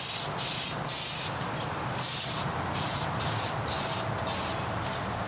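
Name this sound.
spray can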